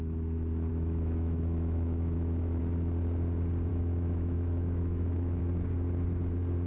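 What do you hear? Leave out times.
Touring motorcycle engine running at a steady cruise, with wind and road noise, heard from the rider's seat.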